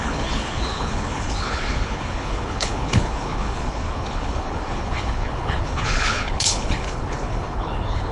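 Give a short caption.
A dog tugging and swinging on a leafy tree branch: leaves rustle in short rushes and twigs snap sharply a few times, over a steady low rumble.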